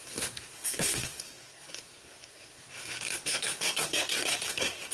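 Scissors cutting through black cardstock: a couple of snips near the start, a short pause, then a run of quick snips through the second half.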